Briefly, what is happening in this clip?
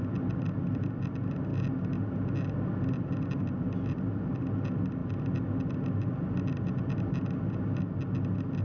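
Steady cabin drone of a jet airliner in cruise flight: an even, low-pitched roar with a fainter hiss above it, unchanging throughout.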